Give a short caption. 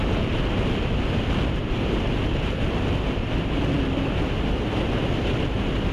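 Steady wind rush on the microphone of a Bajaj Pulsar NS200 motorcycle riding at speed, mixed with engine and road noise.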